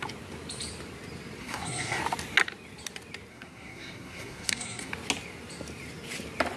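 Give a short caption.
Scattered knocks and clatter of wooden beehive boxes, covers and frames being handled, over steady low background noise.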